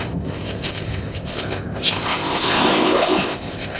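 Packaging handling noise: a few faint taps and clicks, then about two seconds in a second or so of scraping and rustling as a statue base piece is slid out of its foam packaging tray.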